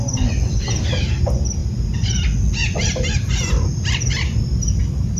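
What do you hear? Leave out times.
Farmyard morning sounds.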